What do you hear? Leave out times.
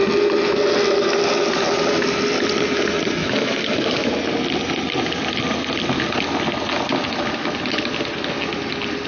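Bachmann model Class 08 shunter's small electric motor whining, with its wheels and those of the chemical tank wagons clicking over rail joints and pointwork as it runs past.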